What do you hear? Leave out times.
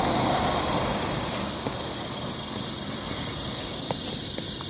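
A chorus of cicadas keeps up a steady, high-pitched, pulsing buzz.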